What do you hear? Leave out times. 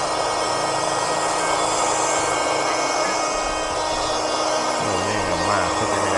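Small electric air pump running steadily while it inflates a vinyl inflatable pool toy: a constant hum under an even rush of air. Filling is slow.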